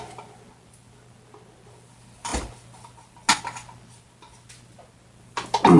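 A few soft clicks and taps from a plastic paint cup being handled at the edge of a canvas, spaced about a second apart over a faint steady hum.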